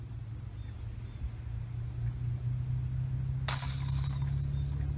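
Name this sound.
disc golf basket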